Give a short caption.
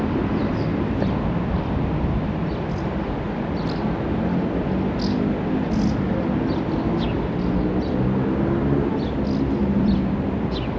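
Outdoor ambience: a steady low rumble, with short high chirps of small birds scattered throughout.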